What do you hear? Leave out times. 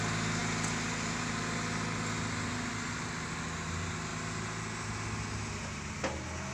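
Crane truck's engine running while its boom crane is worked.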